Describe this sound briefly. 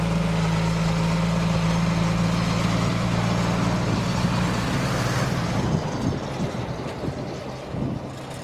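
Small narrow-gauge diesel locomotive running past at close range.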